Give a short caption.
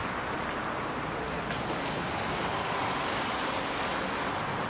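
Steady, busy city-street traffic: cars and a trolleybus driving past.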